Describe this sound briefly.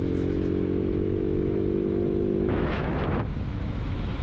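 Bajaj Pulsar NS200's single-cylinder engine running steadily at cruising speed.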